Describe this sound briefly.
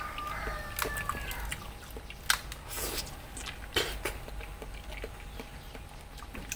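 Close-up eating of a soft, juicy ripe mango: wet bites and chewing.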